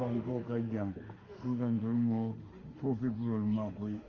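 A man speaking continuously in a language other than English, with birds calling faintly in the background.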